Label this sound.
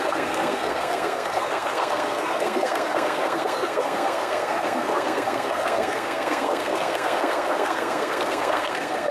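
bird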